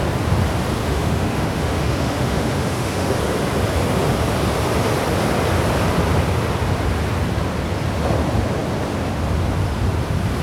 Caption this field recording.
a short walk on the windy beach. muscular waves slash at the sand. many terns sitting around, crying out occasionally. two anglers shouting to each other. wind shredding the words, they finally let it slide as the wind is too strong to communicate.